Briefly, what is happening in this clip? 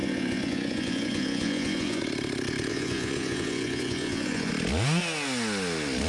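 Stihl MS 382 two-stroke chainsaw running at full throttle while cutting into a tree trunk.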